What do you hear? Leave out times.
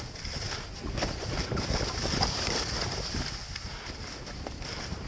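Wind buffeting the microphone and skis sliding over snow during a downhill run, a continuous rough rushing noise.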